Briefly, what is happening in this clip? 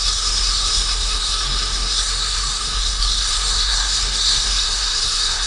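Electric nail drill's handpiece motor running up as its speed is stepped from about 10,000 to 35,000 rpm: a steady whine that rises slowly in pitch and grows louder throughout.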